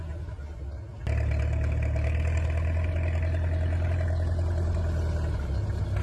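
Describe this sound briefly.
Engine sound of an RC toy tractor.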